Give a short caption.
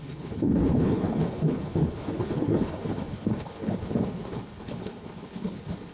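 Thunderstorm.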